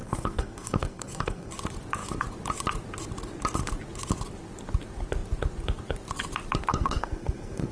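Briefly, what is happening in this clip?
Fingers tapping on the vinyl head of a Funko Pop figure held right at the microphone: a quick, irregular run of small clicks.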